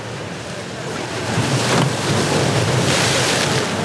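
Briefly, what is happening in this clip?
Surf breaking against a rocky jetty, with wind buffeting the microphone.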